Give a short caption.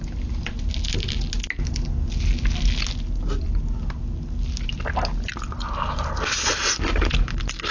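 Close-miked chewing and crunching of crispy garlic butter fries, a dense run of small crackles.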